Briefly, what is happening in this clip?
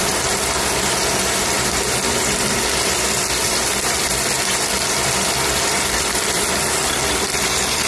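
Chicken thigh sizzling steadily in oil in a stainless steel frying pan.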